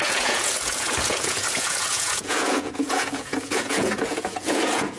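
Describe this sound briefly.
Water splashing and running as plastic fan base parts are washed in a basin, with the plastic pieces knocking and clattering against each other.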